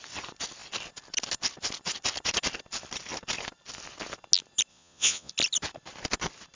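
Turning tool cutting across the face of a laurel oak blank spinning on a wood lathe, flattening its back side: irregular scraping and crackling as shavings come off, with a few brief high squeaks about four and a half to five and a half seconds in.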